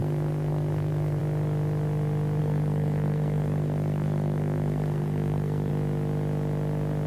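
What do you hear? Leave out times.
Steady electrical hum made of several held tones that never change.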